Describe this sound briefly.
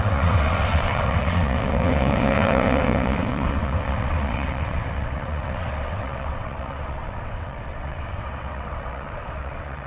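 Airbus A320 airliner's twin jet engines at takeoff power, loud as it rolls past.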